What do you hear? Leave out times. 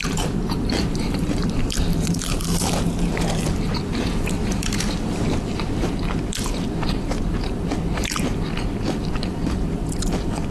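Close-up eating of crispy breaded fried chicken: irregular crunchy bites and chewing.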